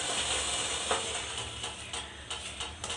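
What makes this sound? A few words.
spoon on bowl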